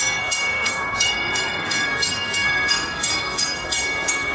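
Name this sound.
crossing bell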